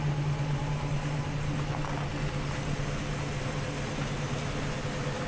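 Box truck engine idling steadily with a constant low hum.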